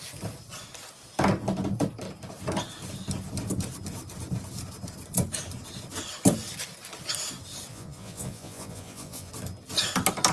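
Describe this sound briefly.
An adjustable wrench and hands working on the metal pipe fittings of a shower valve, tightening a union nut: irregular clicks, taps and light knocks of metal on metal, with handling rustle in between.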